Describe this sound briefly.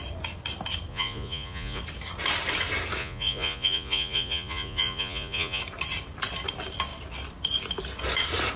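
Chopsticks clicking and scraping rapidly against a glazed ceramic bowl as rice and broth are shovelled from the rim into the mouth.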